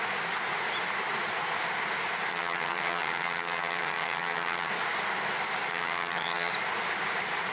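Steady rain falling: a continuous, even hiss.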